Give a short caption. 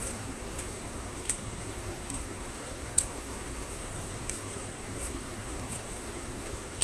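Close-up eating sounds: a person chewing fried tilapia and rice, wet and squishy.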